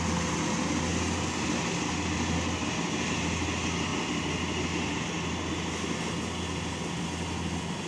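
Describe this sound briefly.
Kubota rice combine harvester running while it harvests, its diesel engine and threshing works making a steady, loud mechanical din over a pulsing low hum.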